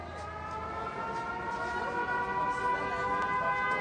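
Air-raid siren winding up: a chord of wailing tones fades in and rises in pitch and loudness, levelling off about two seconds in.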